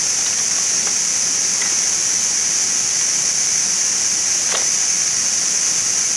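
Steady outdoor forest ambience: an even, high-pitched hiss, with one faint click about five seconds in.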